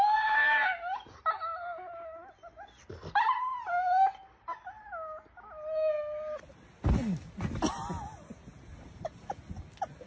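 Pit bull–type puppy howling and whining in a run of long, wavering wails that bend up and down in pitch, about four calls over some seven seconds. After that come a few sharp thumps and knocks and short squeaks.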